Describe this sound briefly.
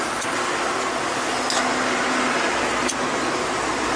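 Steady hum of city street traffic.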